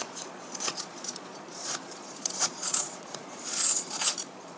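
Small knife cutting into thick raw potato slices on a cutting board: short, crisp slicing and scraping strokes that come in several clusters, the loudest near the end.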